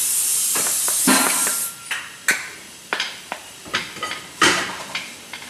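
A steady hiss that cuts off about one and a half seconds in, then a string of short metallic clicks and knocks as a car's disc brake caliper is handled.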